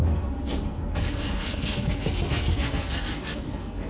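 A palette knife scraping oil paint in quick repeated strokes for about two and a half seconds, after a single thump right at the start.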